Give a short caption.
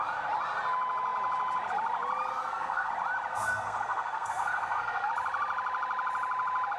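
Several vehicle sirens sounding at once, overlapping.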